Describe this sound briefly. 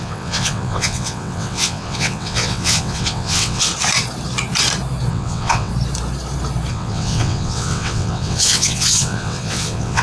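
A paperboard tuck box and a new deck of Bicycle playing cards being handled: scattered clicks, snaps and rustles as the box flap opens, the deck slides out and the cards are spread on a table, over a steady low hum.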